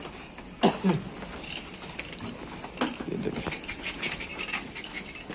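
Cattle feeding at a trough in a shed: a brief animal call falling in pitch about a second in, then faint scattered knocks and shuffling.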